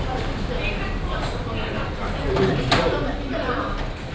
廟口牛肉麵, Xihu Township - In the beef noodle shop
In the beef noodle shop, Traffic sound